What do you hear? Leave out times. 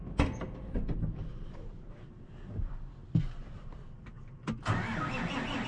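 Farm tractor diesel engines running, heard in several short cuts.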